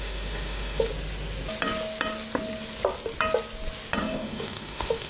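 Wooden spoon stirring broccoli, red onion and garlic in an enamelled stew pot, the vegetables sizzling in butter. From about two seconds in, the spoon knocks against the pot again and again, each knock ringing briefly.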